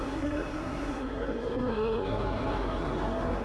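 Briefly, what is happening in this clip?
Kato compact track loader's diesel engine running steadily as the machine drives forward over gravel with its bucket down, a steady whine riding over the engine note.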